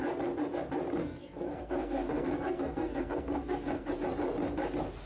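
A metal cutter blade sawing back and forth across the neck of a metal aerosol snow spray can, a fast rasping scrape at about five strokes a second, with a short pause about one and a half seconds in.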